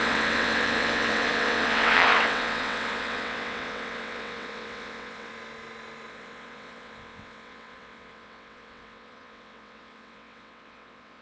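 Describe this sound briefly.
Mikado Logo 550SX electric RC helicopter flying a pass.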